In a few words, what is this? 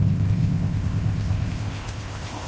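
engine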